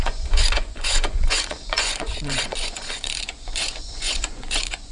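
Hand ratchet clicking in quick repeated strokes, about two or three a second, as it backs off the rear chain adjuster bolts on a motorcycle swingarm.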